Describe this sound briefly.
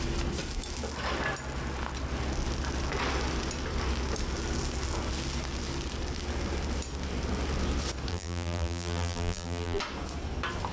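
Eggs sizzling as they fry on a flat-top griddle.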